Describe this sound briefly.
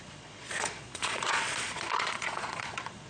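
Stiff leather of a Lewis shoulder holster and its rawhide yoke being handled close to the microphone: crackling and creaking in two spells.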